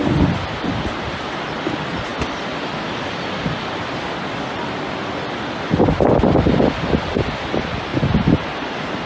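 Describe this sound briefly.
Wind buffeting a phone's microphone in irregular gusts, over a steady rushing hiss of open-air noise.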